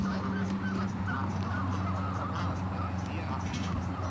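Canada geese calling, a run of short overlapping honks from the flock, over a steady low hum.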